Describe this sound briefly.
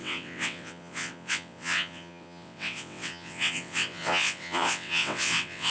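Small pug-type dog making short, irregular whimpering noises in quick succession.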